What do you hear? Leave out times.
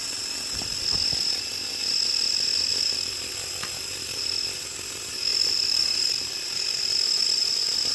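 Small electric motors of a motorized Lego Technic material handler running, a steady high-pitched whine that swells and eases several times as the machine works.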